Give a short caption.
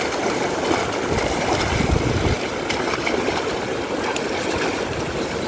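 Glacial meltwater of the Ganga (Bhagirathi) rushing out of the glacier snout: a steady rush of fast-flowing water.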